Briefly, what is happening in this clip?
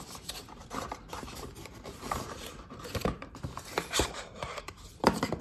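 Cardboard of an advent calendar door and its small box being pried open and handled, with rustling, scraping and a few light knocks.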